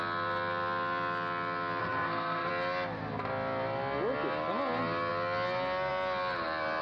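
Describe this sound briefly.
The JLO 440 two-stroke twin of an Attex amphibious ATV running hard under load in deep mud.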